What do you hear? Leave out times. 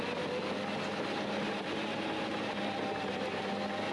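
Caterpillar D4G XL crawler dozer's diesel engine running under load as it pushes spoil back into a trench.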